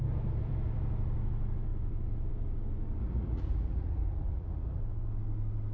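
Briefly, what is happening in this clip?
Semi-truck diesel engine running steadily under way, heard inside the Peterbilt tractor's cab as a steady low drone.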